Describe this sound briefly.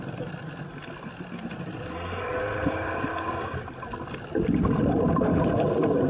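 Scuba diver breathing through a regulator underwater.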